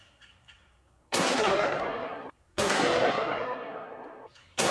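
Three AR-15 rifle shots firing 5.56 full metal jacket rounds, about a second and a half apart, each followed by a long echo that cuts off sharply.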